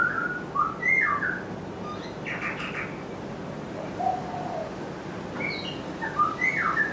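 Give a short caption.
Pied butcherbird singing a varied run of short whistled phrases, its notes sliding up and down in pitch, with brief pauses between phrases.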